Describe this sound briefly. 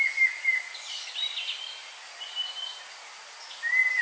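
Several small birds chirping and calling, with many short, quick notes and sliding whistles overlapping throughout. A faint, steady high hiss lies underneath.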